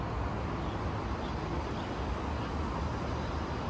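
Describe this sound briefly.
Steady road traffic noise.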